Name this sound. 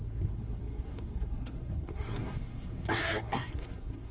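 cough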